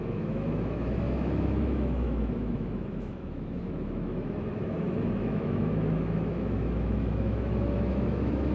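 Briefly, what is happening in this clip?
Isuzu Citibus turbo-diesel engine and cooling fan heard from the rear of the bus cabin, running steadily and rising and falling in pitch as the bus drives. Loud air hisses from the pneumatic brakes come in a few times.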